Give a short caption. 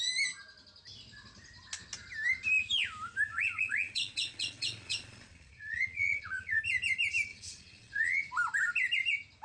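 White-rumped shama singing loudly in a fired-up, combative mood.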